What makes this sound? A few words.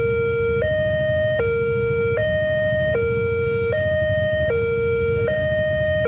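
crossing alarm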